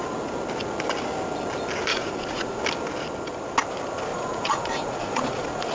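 Steady outdoor hiss with a handful of sharp clicks scattered through it and a faint falling whistle, twice.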